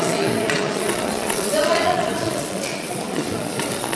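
Large indoor hall ambience: a faint murmur of voices with a few light knocks scattered through it.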